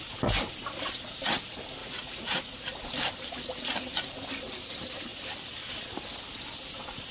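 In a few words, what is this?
shovel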